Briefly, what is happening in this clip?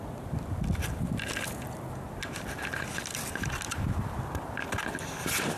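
Irregular crunching, crackling and scraping of dry bark mulch and twigs right at the microphone, with scattered knocks, as the camera lying in them is picked up and handled.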